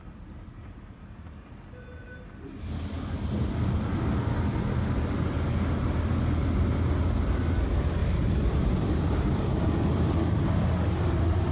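Automatic car-wash machinery starting abruptly about two and a half seconds in and then running steadily: a loud rushing noise over a deep hum, heard from inside the car's cabin.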